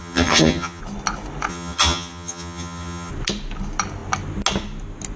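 Irregular light metallic clicks and taps, a dozen or so, from hands handling the chain brake assembly and clutch drum of a Stihl MS 270 chainsaw.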